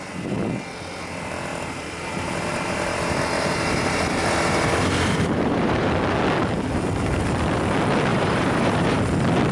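Motorcycle engine running steadily under way, its hum clear for a few seconds while the wind noise on the microphone drops away; from about five seconds in, loud wind buffeting on the microphone covers it again.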